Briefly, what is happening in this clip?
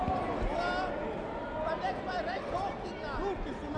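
Several voices shouting over one another throughout, with occasional dull thuds from taekwondo kicks and footwork on the mat.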